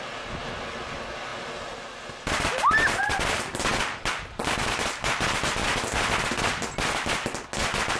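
A Blazer ground fountain firework spraying sparks with a steady hiss. About two and a half seconds in it breaks into loud, rapid crackling and popping that goes on to the end.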